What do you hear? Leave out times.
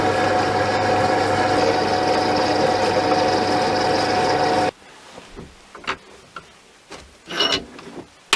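A drilling machine runs steadily with a twist drill cutting a hole in a metal plate.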